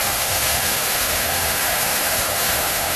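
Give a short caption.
Steady rush of water pouring from a garden tap into a brimming plastic bucket, splashing and spilling over the rim.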